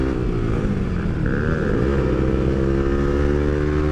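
Yamaha R15's single-cylinder engine running through a replica Leo Vince Cobra exhaust with its dB killer removed, at a steady cruise. The engine note dips and climbs back once about one and a half seconds in.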